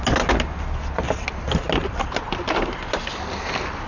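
Plastic interior trim panel on a car's door pillar being pulled loose by hand: a quick run of sharp clicks as its clips let go about half a second in, then scattered lighter plastic clicks and knocks as it is worked free.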